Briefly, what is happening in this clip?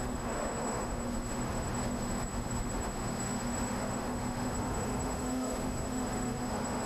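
TBS Discovery Pro quadcopter's electric motors and propellers whining steadily, as heard by the camera on board in flight.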